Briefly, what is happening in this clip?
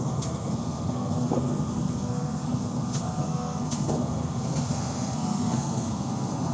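Diesel engine of a Hyundai long-reach hydraulic excavator running steadily as it works its boom, with a crawler bulldozer's engine running nearby. Scattered sharp knocks and clanks sound over the drone.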